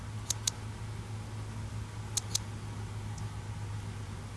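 Ledlenser MH8 headlamp's push switch clicking: three quick double clicks, a press and a release each, about two seconds apart, with near silence in between.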